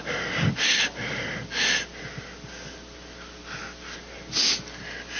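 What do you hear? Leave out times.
A man's breaths picked up by a close handheld microphone.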